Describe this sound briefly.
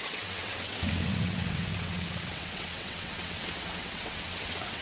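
Heavy downpour of a windy thunderstorm pouring steadily.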